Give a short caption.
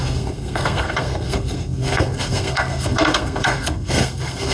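Light, irregular metal clicks and rubbing as a fuel injector line nut is turned down onto its injector with a small wrench, over a steady low hum.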